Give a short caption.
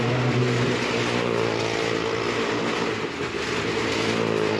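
Engines of stunt vehicles circling the wall of a well-of-death arena, running loud and continuously with the revs rising and falling over and over.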